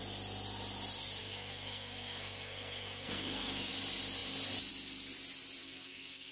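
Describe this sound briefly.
Bench grinder running with a wire wheel, its bristles scratching green paint off a steel pipe wrench handle.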